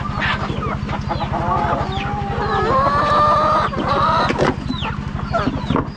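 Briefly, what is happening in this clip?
A flock of brown hens clucking and calling continuously, many short overlapping calls, over a steady low hum.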